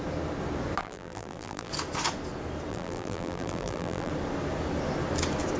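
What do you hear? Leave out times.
Cardboard and plastic handling: a yellow cardboard accessory box and its insert being opened up while a coiled USB cable and a charger are taken out, giving scattered clicks, taps and rustles over a steady low hum.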